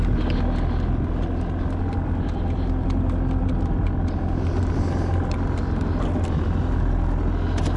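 Boat engine running steadily with an even hum, with a few light clicks and knocks over it.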